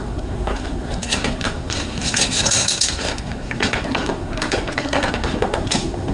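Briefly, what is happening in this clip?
Plastic packaging crinkling and rustling, with light clicks and clinks of the Arrow II antenna's aluminium 2-metre element rods knocking together as they are handled in and out of their bag.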